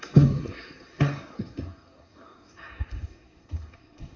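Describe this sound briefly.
A sharp snap of a Nerf dart blaster firing.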